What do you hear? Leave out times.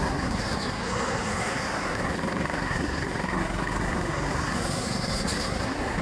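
Go-kart engine running steadily as the kart laps the track, heard from a camera mounted on the kart itself.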